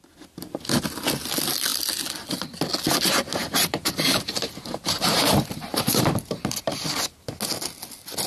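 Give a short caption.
Cardboard box being torn open: packing tape and cardboard ripping, scraping and crackling in irregular fits and starts.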